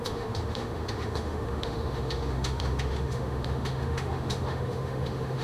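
Close-miked crunchy chewing of green papaya salad with pig ear: irregular crisp crunches, several a second, over a steady low background hum.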